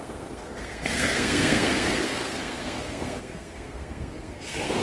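Wind blowing on the microphone: a low rumbling noise that swells about half a second in and again near the end.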